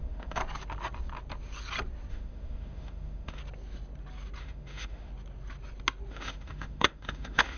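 Plastic retail packaging being handled and opened: scraping and rustling of the plastic tray and box insert, with three sharp clicks near the end as the snap case is worked out of its tray.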